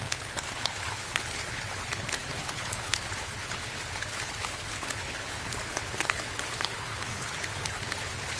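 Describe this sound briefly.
Steady rain falling on the leaves of the tree canopy, an even hiss with scattered sharper ticks of single drops striking close by.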